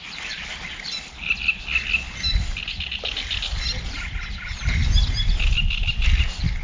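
Frogs croaking in rapid pulsed trills with birds chirping, heard across open water. A low rumble builds in the second half.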